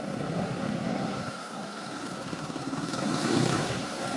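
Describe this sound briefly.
Kymco Agility 125 scooter's four-stroke single-cylinder engine running at low speed during slow tight turns.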